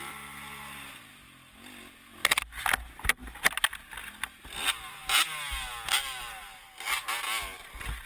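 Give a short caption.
Enduro dirt bike engines revving.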